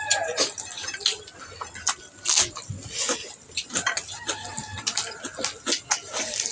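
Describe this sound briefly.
Close-up eating sounds from a meal of rice and pork eaten by hand: wet mouth clicks and chewing smacks.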